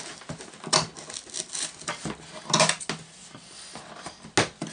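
Scissors and hands working on cardboard and plastic toy packaging: a run of small clicks and rustles, with three sharper snaps about a second in, near the three-second mark and near the end, as the toy is cut free of its box.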